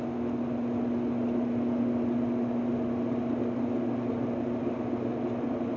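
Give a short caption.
Steady mechanical hum with one constant low tone and a faint hiss, unchanging throughout.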